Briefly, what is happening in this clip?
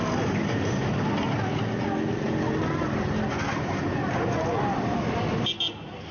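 Busy street ambience: many people chattering over passing car and motorbike traffic.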